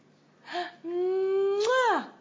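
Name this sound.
baby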